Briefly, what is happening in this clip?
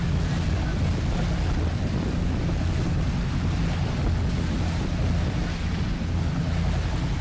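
Sportfishing boat's engines running steadily under way, a constant low drone with the wake churning and rushing behind, and wind buffeting the microphone.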